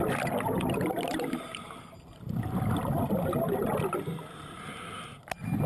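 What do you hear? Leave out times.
Scuba diver breathing underwater through a regulator.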